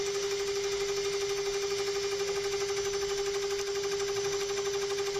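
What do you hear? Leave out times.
High-speed spindle of a CNC bangle-cutting machine running at a steady high-pitched whine while its small cutter carves a half-round C-cut design into a turning metal bangle. A fast, even pulsing runs through the whine as the cutter works.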